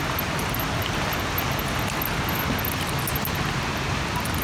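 Steady faint background hiss of open-air ambience, with no distinct splashes or other events.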